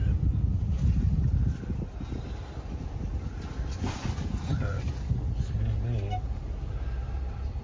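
Car driving slowly, heard from inside the cabin: a steady low engine and road rumble that eases off about one and a half seconds in.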